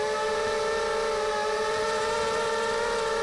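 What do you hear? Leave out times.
Brushless motors and propellers of a 250-size FPV racing quadcopter whining steadily in flight, the pitch wavering up and down as the throttle changes, with brief slight dips in loudness.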